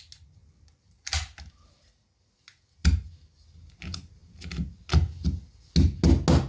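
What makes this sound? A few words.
rifle magazine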